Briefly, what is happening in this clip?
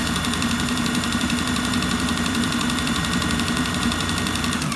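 Kenmore 158 series sewing machine running steadily at speed, its electric motor driving the exposed main shafts with an even mechanical hum. It is running well after a cleaning.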